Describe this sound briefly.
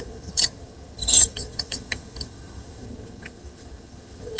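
Broken terracotta clay pot pieces clinking and scraping against a hard floor as they are handled: a handful of short, scattered clicks and scrapes.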